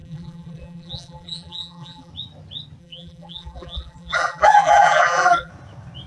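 A rooster crowing once, loud and a little over a second long. Before it comes a quick run of about ten short, high, falling chirps from a small bird.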